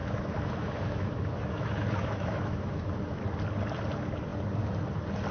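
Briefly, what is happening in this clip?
Harbour waterfront ambience: small waves washing and lapping at the shore in gentle surges, over a steady low mechanical hum.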